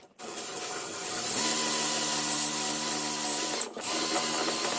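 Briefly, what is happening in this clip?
Scattered sharp clicks and light knocks of the metal parts of a fuel sending unit being handled.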